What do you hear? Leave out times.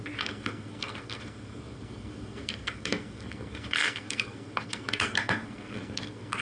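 Small plastic building bricks being handled and pressed together: scattered sharp clicks and taps.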